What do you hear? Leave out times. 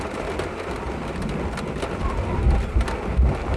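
Heavy storm rain hissing steadily on window glass.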